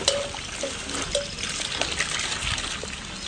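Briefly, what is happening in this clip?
Potato fries sizzling in a large wok of hot oil, with scattered clicks and knocks.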